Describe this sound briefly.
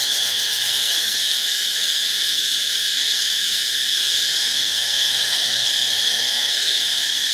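A steady, high-pitched chorus of many insects droning without a break.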